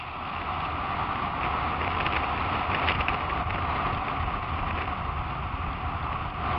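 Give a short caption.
Mountain bike riding over a gravel track, heard from the rider's helmet: a steady rush of wind and rolling tyres with scattered knocks and rattles as the bike and helmet camera jolt over bumps.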